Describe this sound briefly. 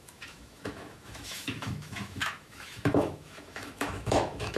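Paper rustling and light knocks as sticker sheets, cardstock and a notebook are handled and set down on a tabletop.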